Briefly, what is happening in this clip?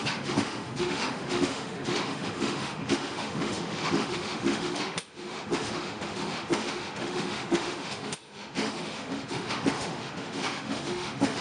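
Antique stationary gas engines running: a steady, fast clatter of knocks and clicks over a pulsing hum. The nearest is a small propane-fed vertical engine with twin flywheels.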